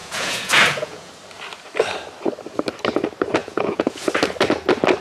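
Bare footsteps across a cardboard-covered floor, then the camera being grabbed and handled. There is one soft knock about half a second in, then a dense run of irregular clicks and taps over the last few seconds.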